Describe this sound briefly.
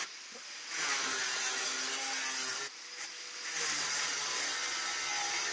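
Angle grinder with a thin cutting disc cutting sheet steel along a marked curved line, scoring it rather than cutting through so the piece can be snapped off.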